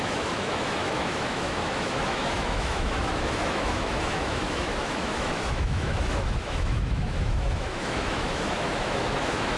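Steady rushing of Yosemite Falls, a dense even hiss of falling water. Wind buffets the microphone with a low rumble, strongest about six to eight seconds in.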